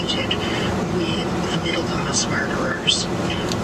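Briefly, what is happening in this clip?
Steady road and tyre noise inside the cabin of a 2011 VW Tiguan SEL cruising at highway speed on 18-inch wheels with 50-series tyres. The voices of a talk programme play underneath it.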